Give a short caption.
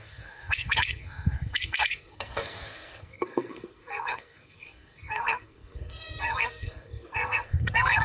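Common quails calling over and over from their cages, several birds at once: short, sharp repeated notes that overlap one another.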